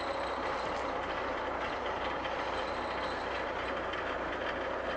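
Engine of an E303 self-propelled mower running steadily close by, an even mechanical drone with a low hum that does not change.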